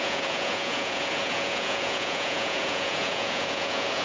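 Military transport aircraft in flight, heard from inside the cargo hold: loud, steady engine and airflow noise with a constant hum.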